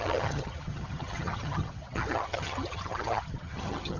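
Shallow water lapping and rippling against a rock, with a few small splashes and a steady low rumble of wind on the microphone.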